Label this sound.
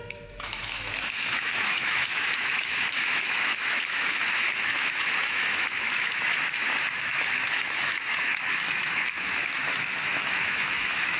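applause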